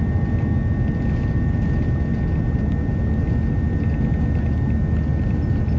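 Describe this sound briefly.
Airbus A330-300 turbofan engines at takeoff thrust, heard from inside the cabin over the wing during the takeoff roll and lift-off: a loud, steady rush with deep rumble and a few steady whining tones.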